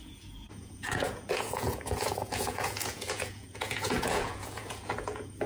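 Plastic bacon packet crinkling and rustling in the hands, in an irregular run of crackles, loudest about three and a half seconds in.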